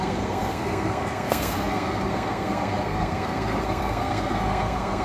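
Boat-hoist travel lift running steadily as it lowers a motor cruiser into the water: a continuous engine-and-winch drone with several steady tones. A brief hiss about one and a half seconds in.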